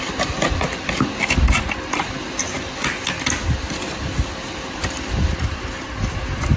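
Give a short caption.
A screwdriver and fingers working on a sand-encrusted plastic RC boat hull: scattered clicks, taps and gritty scraping.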